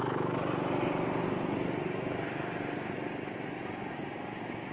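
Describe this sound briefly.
A motor vehicle passing by on the street.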